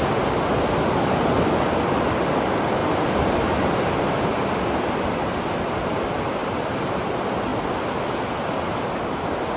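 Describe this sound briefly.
Ocean surf washing onto a beach: a continuous hiss and rumble of breaking waves that swells gently in loudness now and then.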